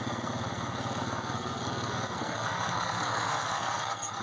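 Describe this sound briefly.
An engine running steadily, its note rising a little now and then.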